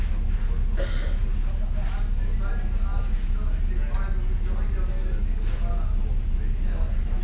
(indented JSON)
{
  "title": "Unnamed Road, United Kingdom - ferry ... cafeteria ...",
  "date": "2018-05-19 07:00:00",
  "description": "Kennecraig to Port Ellen ferry to Islay ... the cafeteria ... lavaliers mics clipped to baseball cap ...",
  "latitude": "55.81",
  "longitude": "-5.48",
  "altitude": "1",
  "timezone": "Europe/London"
}